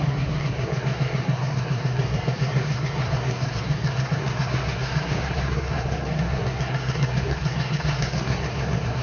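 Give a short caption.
The diesel engine of an end-cab switcher locomotive running steadily at low throttle, a low, rapid, even throb.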